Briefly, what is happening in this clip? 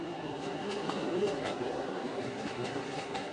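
Electric commuter trains on the JR Sobu Line.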